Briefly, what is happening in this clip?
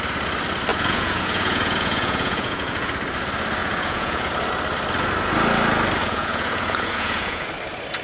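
Motorcycle engine running at low speed as the bike is eased along and brought to a halt.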